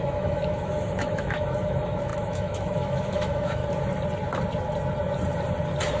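Steady room hum with a faint held tone, and a few light clicks, about four seconds in and again a little later, as a phlebotomist handles blood-draw supplies beside an arm with a tourniquet on.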